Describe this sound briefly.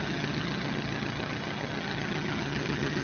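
Jeep engine idling steadily.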